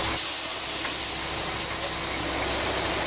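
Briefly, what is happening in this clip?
Heavy diesel engine of a large-diameter auger drilling rig running steadily.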